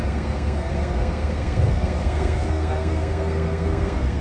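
Diesel engine and drivetrain of preserved single-deck bus Black Prince 73 (M73 WYG), heard from inside the saloon while the bus is under way: a steady low rumble, with a faint higher whine about halfway through.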